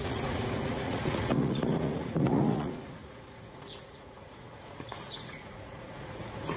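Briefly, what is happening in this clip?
Industrial LDPE film shredder running under load, its cutter shafts tearing through plastic sacks: a steady mechanical run with a wavering hum and many sharp crackles and squeals as the film rips.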